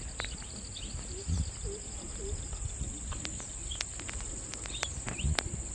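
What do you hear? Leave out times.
Outdoor ambience: a steady, high-pitched insect drone throughout, with scattered short chirping calls, a few sharp clicks and a low rumble.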